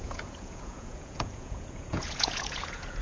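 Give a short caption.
A hooked fish thrashing and splashing at the water's surface beside a kayak, in several short bursts.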